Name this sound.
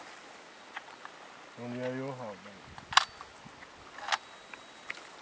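goose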